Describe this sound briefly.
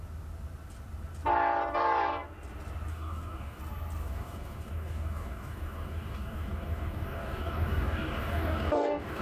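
BNSF eastbound intermodal train led by a four-unit lashup of GE diesel locomotives (BNSF 8156, an ES44C4, in the lead) approaching with its diesel engines running, the rumble growing louder as it nears.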